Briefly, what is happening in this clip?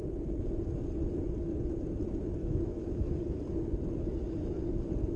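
Steady, muffled rumble of wind and rolling noise picked up by an action camera moving along a street.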